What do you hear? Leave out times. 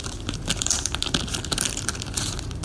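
Parcel packaging being torn and crinkled open.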